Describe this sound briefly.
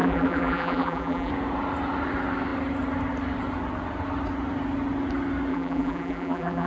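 Steady drone of a distant engine, a constant hum over a low rumble.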